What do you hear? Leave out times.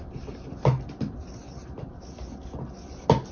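Graphite pencil scratching on drawing paper as small circles are drawn.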